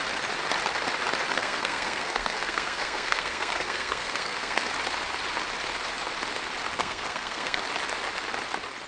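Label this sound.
rain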